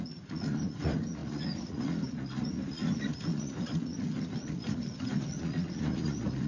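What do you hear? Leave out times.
The boat's Detroit Diesel Series 60 inline-six diesel running steadily, a low drone.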